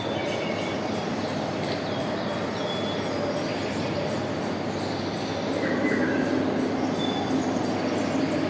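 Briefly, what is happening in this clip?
Recorded nature soundscape playing in an immersive exhibit hall: scattered short bird chirps and a fast, even insect-like ticking over a steady background hum.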